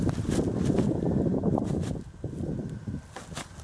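Plastic trash-bag liner crinkling and soil shifting as a soil-filled bin is handled and tipped over, with a few light knocks. The rustle is strongest for the first two seconds, then fainter.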